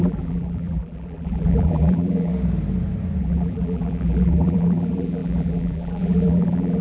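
Pickup truck engine started up and revved several times through its aftermarket exhaust, the pitch climbing and falling back with each blip of the throttle, with a short steady idle between revs.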